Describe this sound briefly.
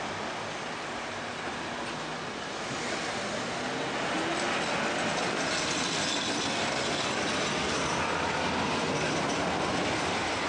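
Street trams running on their rails: steady wheel-on-rail rolling noise and running gear, growing louder as a tram draws near and staying loud.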